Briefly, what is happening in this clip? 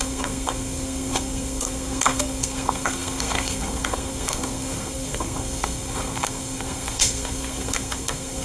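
Scattered light plastic clicks and taps as a small flathead screwdriver pries the plastic locking tabs of a Bosch dishwasher control module loose, with about four sharper snaps standing out. A faint steady hum sits underneath.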